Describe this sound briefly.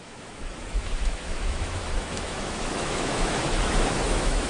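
Sea surf: waves breaking and washing in, a steady rush that fades in from silence and swells and ebbs, with a low rumble underneath.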